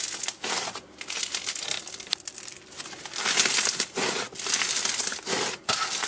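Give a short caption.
Snow Fizz slime being stretched, folded and squeezed by hand, making crunchy crackling in irregular bursts as it is worked.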